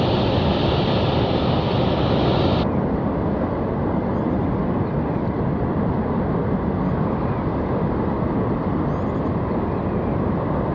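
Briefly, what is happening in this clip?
Small boat under way: outboard motor running steadily under the rush of wind and water.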